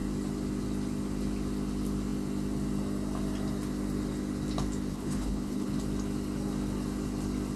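A small motor running with a steady low hum, with a faint click about four and a half seconds in.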